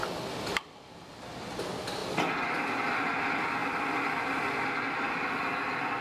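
A three-roll plate rolling machine's gear drive running: a steady mechanical hum with a whine in it that builds over about a second and a half and then holds steady. Before that, near the start, clicking and handling noise breaks off suddenly.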